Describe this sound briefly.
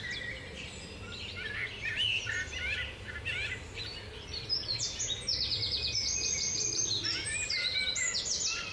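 Songbirds singing: many chirps and fast, high trills in two busy stretches.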